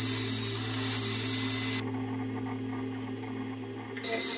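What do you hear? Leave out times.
Electric angle grinder with a thin cut-off disc slicing through a steel tube held in a vise.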